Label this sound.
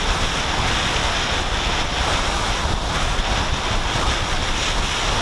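wind noise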